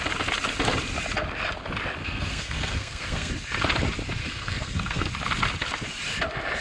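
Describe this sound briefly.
Mountain bike descending a dirt trail at speed: a steady rush of tyres on dirt and wind over the microphone, with frequent knocks and rattles from the bike over bumps.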